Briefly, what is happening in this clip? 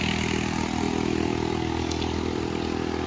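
Road traffic.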